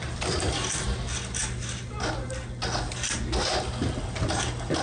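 Remote-control toy car driven in short throttle bursts on a hardwood floor: its small electric motor whirring and its tyres rolling, in about a dozen brief irregular spurts.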